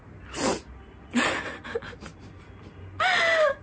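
A woman's two sharp, breathy gasps, then a drawn-out wail falling in pitch near the end: she is breaking down crying.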